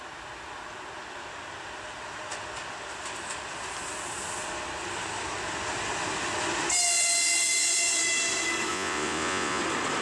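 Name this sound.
passenger train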